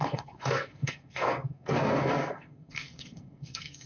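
Hockey-card pack wrapper crinkling and tearing open, with the cards inside being handled: a string of short, irregular rustles, the longest about two seconds in.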